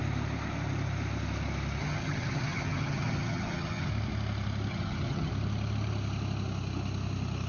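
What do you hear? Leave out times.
Farm tractor's diesel engine running steadily while it works on cage wheels through a flooded rice paddy, puddling the mud with a rear tiller.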